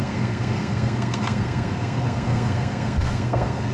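Steady low electrical hum from a running kitchen appliance, with a faint click about one and a half seconds in and a soft thump about three seconds in.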